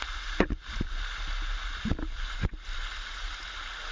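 Water of a cascading waterfall rushing steadily over rock, with a few short knocks and bumps near the microphone.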